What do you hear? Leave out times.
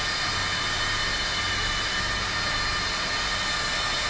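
Hot-air plastic welding gun running steadily, its blower motor giving a high whine.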